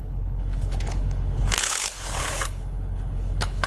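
Cordless impact wrench hammering in two runs with a short pause between, backing out the timing chain tensioner bolts. Metallic clinks come in the pause.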